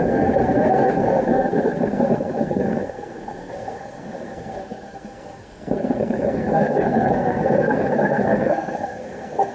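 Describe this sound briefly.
Scuba diver's breathing on a regulator, heard underwater.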